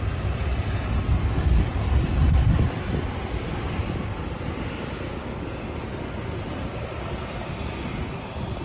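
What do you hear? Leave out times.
Harbour Air de Havilland Otter floatplane's turbine engine and propeller running steadily as it settles onto the water just after touchdown.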